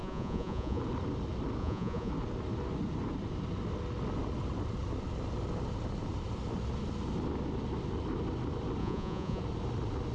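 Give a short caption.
A vehicle on the move: a steady, even rumble of engine, road and wind noise that keeps the same level throughout.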